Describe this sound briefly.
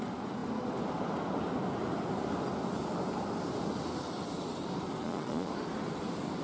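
A Wuppertal Schwebebahn suspended monorail car, an older Baureihe 1972 unit, running into a station on its overhead rail.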